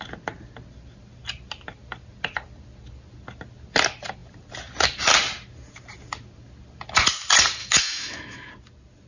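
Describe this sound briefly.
Glock 17 Gen 4 pistol being reassembled: the slide is fitted onto the polymer frame's rails and worked by hand, giving a run of sharp clicks and scrapes.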